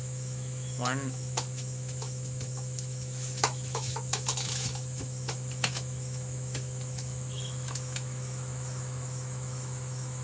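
Crickets chirping steadily in the background over a steady low hum, with a few scattered light clicks and taps, the sharpest about three and a half seconds in.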